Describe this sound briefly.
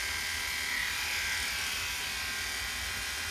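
Electric dog-grooming clippers fitted with a #40 blade, running steadily while reverse-clipping the hair close on a dog's ear; the buzz shifts a little now and then as the blade moves through the hair.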